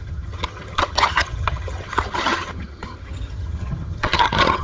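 Knife cutting and scraping against a plastic plate: scattered short clicks and brief scrapes, with a quick cluster of clicks a little after four seconds in.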